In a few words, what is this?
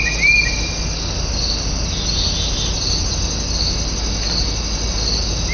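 insect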